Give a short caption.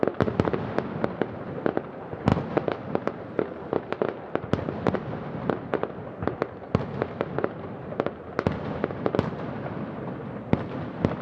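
Fireworks display heard from about 700 m away.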